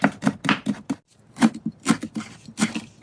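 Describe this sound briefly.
Water running while mushrooms are rinsed in a metal strainer.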